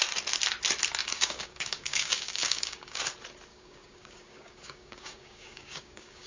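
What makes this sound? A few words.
foil wrapper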